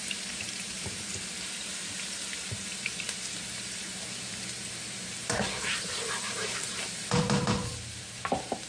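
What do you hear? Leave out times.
Chopped garlic and onions sizzling steadily in olive oil in a nonstick pan.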